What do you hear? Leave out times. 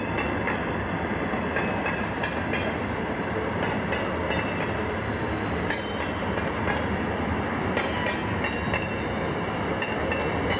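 Freight train of ballast hopper wagons rolling past on curved track: a steady rumble of wheels on rail, with repeated clicks from the wheels and a steady high-pitched wheel squeal.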